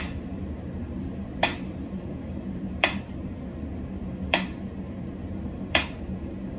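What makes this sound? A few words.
metronome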